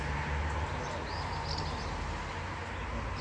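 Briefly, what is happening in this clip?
Garden ambience.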